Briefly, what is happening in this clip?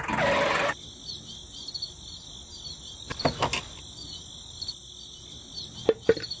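Tractor engine running with an even, steady chug.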